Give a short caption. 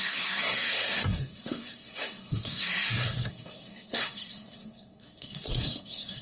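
Knife cutting and scraping through the scaled skin and flesh of a corvina on a wooden cutting board: irregular scratchy strokes with pauses, and a few sharp knocks of the blade or tools on the board.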